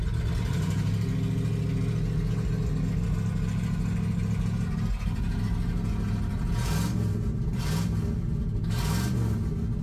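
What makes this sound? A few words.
truck engine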